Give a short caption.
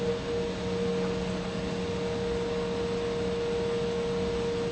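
Cabin noise of an Embraer 175 taxiing onto the runway with its GE CF34-8E turbofans at idle: a steady hum and rumble with a constant whine, cabin air hiss underneath.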